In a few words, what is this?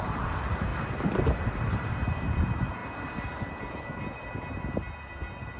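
crossing bell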